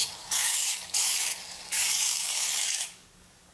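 Aerosol can of shaving cream spraying in about four hissing bursts, the last and longest lasting about a second.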